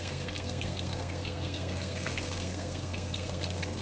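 Deep-frying oil in a wok bubbling and sizzling around pieces of marinated chicken, with many small pops over a steady low hum.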